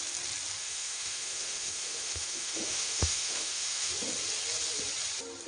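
Chopped onions, tomatoes and green chillies sizzling in oil in a non-stick pan as they are stirred, a steady hiss with two knocks about halfway through. The sizzling drops away shortly before the end as a voice comes in.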